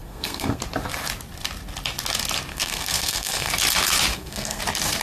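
Plastic snack wrappers and a cellophane pouch crinkling as they are handled, with irregular crackles that are loudest a little after halfway.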